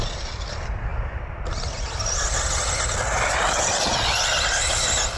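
Electric 1/8-scale RC buggy driving past close by on artificial turf. It swells to its loudest about three and a half seconds in, then fades.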